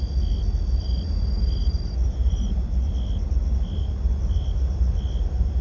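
Crickets chirping in a steady, even rhythm, about one and a half chirps a second, over a loud, steady low rumble. A thin, high insect trill runs alongside the chirps and stops about two seconds in.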